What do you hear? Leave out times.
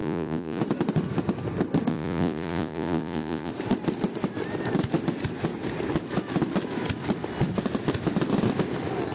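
Aerial fireworks display.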